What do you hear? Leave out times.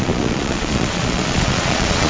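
Wind blowing across the microphone over a steady rush of sea noise.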